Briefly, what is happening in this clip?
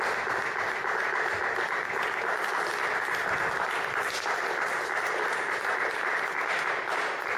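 Audience applauding steadily.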